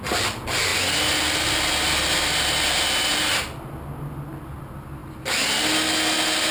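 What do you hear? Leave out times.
Cordless drill running in two steady-pitched bursts.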